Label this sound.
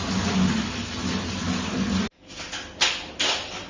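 rustling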